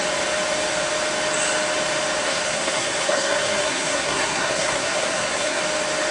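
Steady hiss with a faint, steady hum underneath: the noise floor of a home narration recording (microphone hiss and electrical hum) during a pause in speaking.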